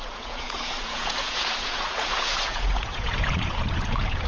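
Wind buffeting the microphone, with a low rumble that grows heavier about halfway through, over the steady rush of a small river.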